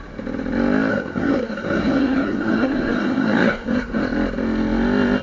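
Enduro motorcycle engine running under throttle, its pitch wavering and rising a little, with brief dips in the engine note a few times in the second half. A short sharp knock comes right at the start.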